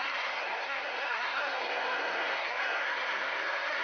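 Boeing 767-300ER airliner's jet engines running as it taxis slowly: a steady rushing noise with a faint whine that gradually rises in pitch.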